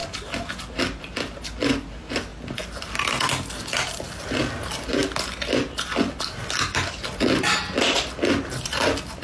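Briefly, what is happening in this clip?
A block of hard frozen ice bitten and crunched between the teeth.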